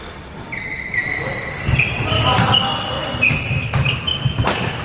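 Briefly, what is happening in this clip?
Badminton rally: rubber-soled court shoes squeak in short high chirps on the wooden floor as the players lunge and turn, and rackets strike the shuttlecock several times with sharp cracks.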